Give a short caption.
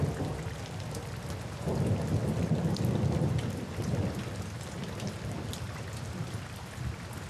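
Steady rain falling on wet pavement, with individual drops splashing.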